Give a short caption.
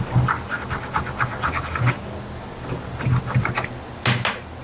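Toothbrush bristles scrubbing across a washing-machine circuit board in quick, irregular scratchy strokes.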